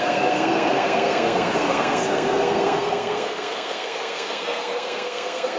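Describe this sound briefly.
Taipei Metro C371 high-capacity train pulling out of an underground station, its traction motors whining and rising in pitch as it gathers speed over steady running noise.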